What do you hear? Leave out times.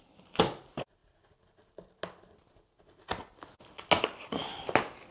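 Cardboard packaging being handled: a small accessory box lifted out, its packing tape cut and its flaps opened, in a string of rustles, scrapes and short knocks.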